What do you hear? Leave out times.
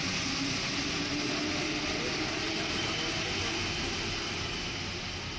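Interior noise of a rubber-tyred NS-93 metro train running through a tunnel: steady rumble and rush of the running gear.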